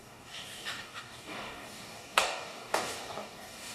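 A chimpanzee with her dolls at her mouth: soft breathy sounds, then two sharp smacks about half a second apart, the loudest sounds here.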